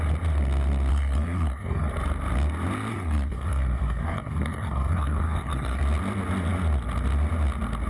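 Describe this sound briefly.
Engine of an off-road vehicle driving hard on a dirt track, its revs rising and falling, with a heavy low rumble of wind on the microphone that dips out briefly a few times.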